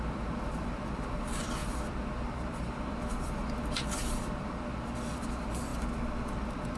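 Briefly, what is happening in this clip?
Pages of a small paper guidebook turned by hand: soft paper rustles and slides.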